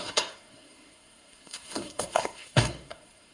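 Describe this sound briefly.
A few knocks and clinks of a steel pot and utensils as sliced red onion is moved into the pot.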